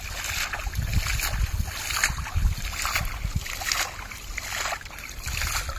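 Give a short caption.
Cast net being hauled and swished through shallow water.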